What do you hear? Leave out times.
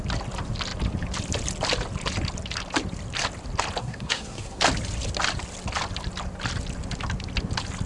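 Small waves slapping and splashing against the hull of an 11 ft Snark sailboat under sail, in many small irregular splashes.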